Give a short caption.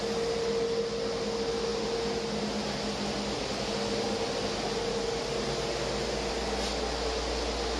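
Cummins ISC inline-six turbo diesel running steadily at an even speed on a test run, which the seller says runs excellent.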